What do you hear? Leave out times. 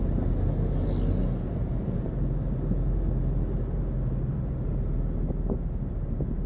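Steady road and engine rumble inside a car driving at speed on a highway.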